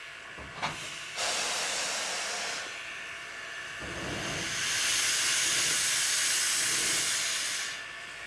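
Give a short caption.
JS class 2-8-2 steam locomotive hissing steadily as it vents steam.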